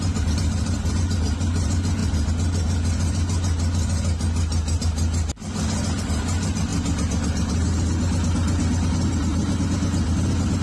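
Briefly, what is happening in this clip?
Harley-Davidson Sportster ironhead V-twin engine running steadily at idle, loud and low.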